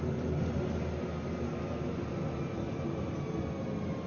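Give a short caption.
Cabin noise of a MAZ-105 articulated city bus under way: a steady engine and road rumble with a faint whine. The whine sinks slightly in pitch and the noise eases as the bus slows.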